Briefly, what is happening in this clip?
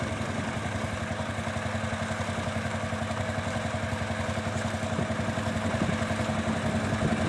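Vintage tractor engine running steadily as it pulls a plough through the field, getting gradually louder as it comes closer.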